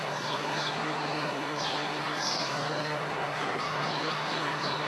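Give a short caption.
Steady outdoor town-street ambience with a constant low hum, and small birds giving many short, high, downward-sliding chirps throughout.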